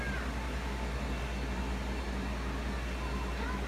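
A steady low hum, with a few faint short high calls at the start and near the end.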